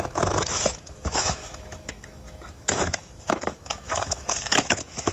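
Utility knife slitting the packing tape on a small cardboard box, then the cardboard flaps pulled open by hand, in a run of irregular scratchy, crackling strokes.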